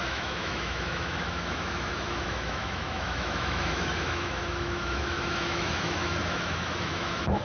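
A large tractor tire is tipped over and slams flat onto concrete with one heavy thud near the end, during a tire-flip exercise. Before it, a steady low rumble runs in the background.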